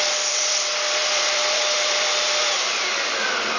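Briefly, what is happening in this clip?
Upright vacuum cleaner's motor, overvolted on 240 volts, running with a loud, steady whine.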